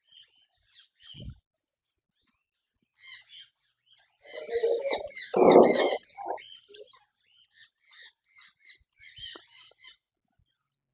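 Caged parrots calling with many short, high chirps, and a louder, harsher burst of calling about four to six seconds in.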